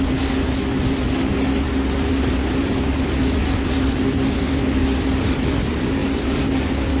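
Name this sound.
spray paint can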